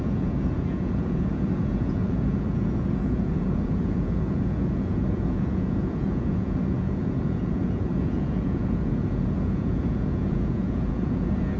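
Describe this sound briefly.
Steady cabin noise inside an Airbus A330-200 airliner in cruise: an even low roar of airflow and its Rolls-Royce Trent 700 engines.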